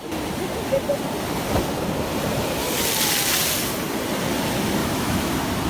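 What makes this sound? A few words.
ocean waves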